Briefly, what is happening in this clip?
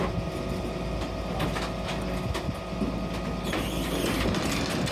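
Dennis Phoenix refuse truck running its hydraulic compaction gear.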